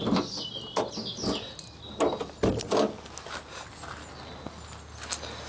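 The door of a 1981 Ford Fiesta Mk1 being opened: handle and latch clicking, with a sharp clack about two and a half seconds in and a few lighter knocks around it.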